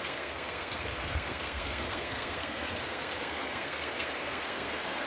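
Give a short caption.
Steady rain falling on garden foliage and wet paving, with individual drops ticking close by now and then.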